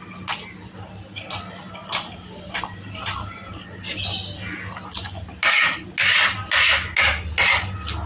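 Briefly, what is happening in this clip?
Metal cutlery scraping and clinking against a plate in irregular clusters of sharp clicks, scooping up the last of a plate of masala noodles.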